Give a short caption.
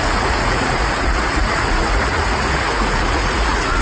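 Shallow mountain brook, the Șipoaia, flowing steadily over stones.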